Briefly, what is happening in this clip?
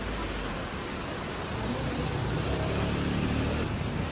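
Steady hiss of heavy rain.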